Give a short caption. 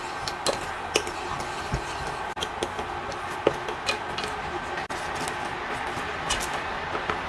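A tonkatsu-sauce and apple-juice sauce bubbling in a small enamelled skillet, with a few clicks of a wooden spoon.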